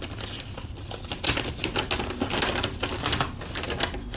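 Paper and packaging rustling and crinkling as they are handled, with irregular sharp crackles, the sharpest about one and a half seconds in.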